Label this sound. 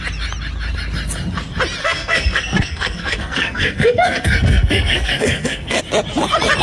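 laughter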